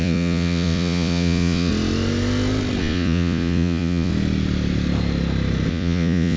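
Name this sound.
motorcycle engine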